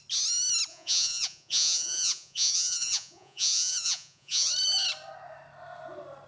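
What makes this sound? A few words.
shrike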